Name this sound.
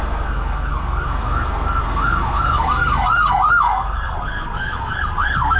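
siren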